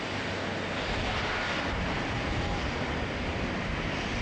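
Boeing 737-800's CFM56 jet engines running steadily, heard as an even rushing noise with a faint high whine.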